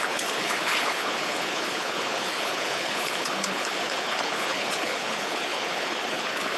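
Steady outdoor background hiss, with a few faint clicks about half a second in and around three and a half seconds in, and a short faint squeak near the end.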